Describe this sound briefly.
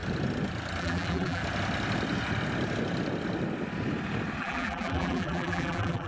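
Diesel tractor engine running steadily as the tractor tows a trolley heaped with wet mud.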